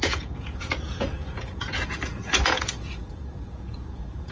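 Light clicks and clatter of a model locomotive's small speaker and its grilled housing being handled and worked loose. There are a few scattered knocks, with the loudest cluster about two and a half seconds in.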